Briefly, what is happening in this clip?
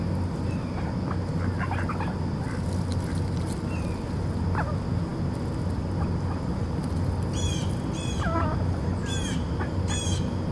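Mallards quacking and chattering as they feed.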